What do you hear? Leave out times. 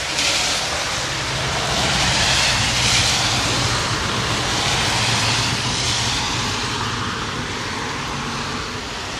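Car passing on a rain-soaked road, its tyres hissing through the water over steady rain.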